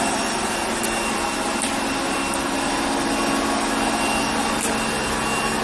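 iLife X785 robot vacuum running in spot mode, circling in place: a steady motor and suction hum with a low steady tone, and a few faint ticks.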